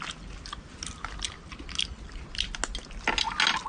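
Close chewing and small wet mouth clicks of someone eating a rice-paper roll of steamed fish, with a brief louder rustle about three seconds in.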